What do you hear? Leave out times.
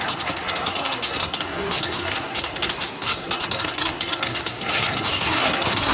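Pontiac Firebird Trans Am's V8 held at high revs through a burnout, the rear tyres spinning on the pavement.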